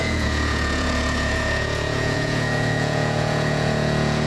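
Electric power tool motor running steadily for about five seconds, a high whine over a low hum, starting and cutting off abruptly.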